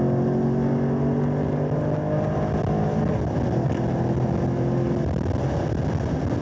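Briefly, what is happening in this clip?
2017 Camaro SS 1LE's 6.2-litre V8 under hard acceleration, heard from inside the cabin, its pitch rising as the revs climb.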